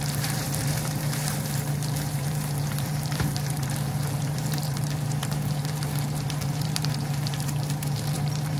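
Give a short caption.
Chicken pieces sizzling and crackling as they fry in a nonstick pan, over a steady low hum.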